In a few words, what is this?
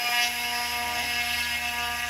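RC airplane motor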